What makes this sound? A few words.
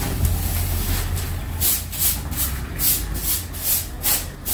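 brush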